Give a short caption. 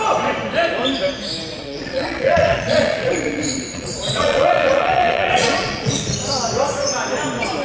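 Basketball being dribbled on a wooden gym floor during a game, with players' and bench voices calling out in the echoing hall.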